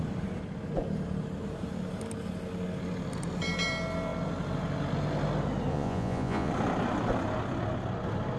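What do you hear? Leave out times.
Kubota MU5501 tractor's four-cylinder diesel engine running steadily.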